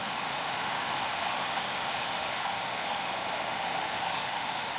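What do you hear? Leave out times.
Ride-on tractor lawn mower's engine running steadily as the mower drives across rough grass.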